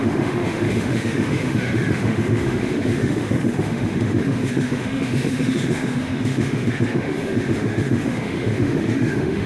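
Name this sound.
freight train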